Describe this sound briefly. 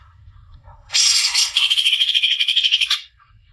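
Cucak ijo (green leafbird) singing.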